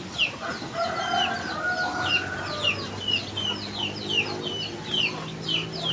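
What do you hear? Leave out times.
Munia (bondol) nestlings begging.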